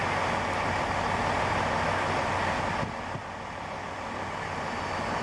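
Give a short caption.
A diesel multiple unit's engines run steadily at the platform.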